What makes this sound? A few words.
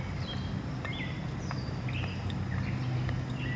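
bird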